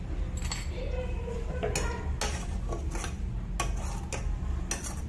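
A spoon stirring tea in a stainless steel saucepan, clinking against the pan in an irregular series of sharp strikes. The two loudest strikes come a little past one and a half seconds in, about half a second apart.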